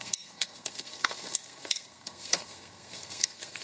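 Steel wrenches, a combination wrench and a crowfoot flare nut wrench, clinking and tapping against each other as they are handled: scattered sharp, light metallic clicks.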